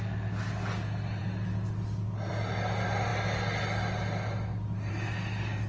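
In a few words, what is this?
breathing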